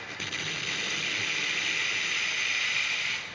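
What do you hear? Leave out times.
Espresso machine steam wand being purged into the drip tray before frothing milk.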